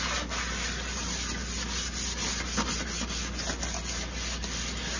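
A soapy kitchen sponge scrubbing dishes in a stainless steel sink: a steady, low rubbing with a few faint clicks of dishes.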